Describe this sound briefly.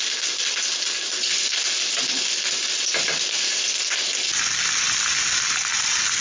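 Large spice-rubbed shrimp sizzling in hot oil in a frying pan, with scattered crackles and clicks as tongs move them.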